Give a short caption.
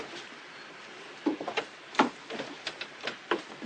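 Footsteps and light knocks as people get down from and climb onto a shoeshine stand: about a dozen irregular short taps.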